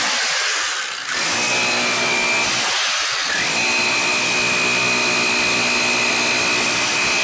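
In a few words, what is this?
rotary hammer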